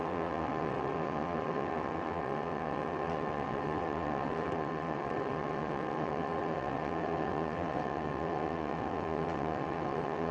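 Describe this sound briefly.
Jet airliner cabin noise in the climb after takeoff: the steady rush of engines and airflow, with several steady whining engine tones over it.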